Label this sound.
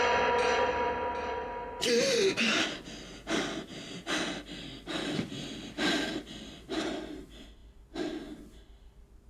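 breathing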